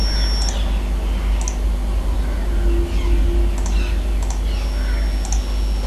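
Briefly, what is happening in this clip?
Computer mouse clicks and scattered short ticks over a steady low hum.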